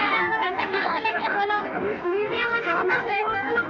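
A woman speaking close to the microphone, with other voices chattering around her.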